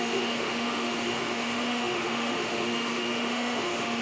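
Electric blender motor running steadily while grinding green salsa, then switched off near the end, its tone dropping as the motor winds down.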